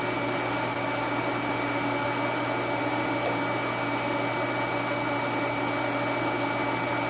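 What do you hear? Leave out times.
Steady motor-driven whir with a constant high whine, from shop machinery running.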